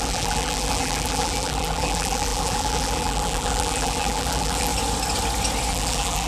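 Whole tilapia frying in a pan of hot oil: a steady sizzle with faint scattered crackles, over a steady hum.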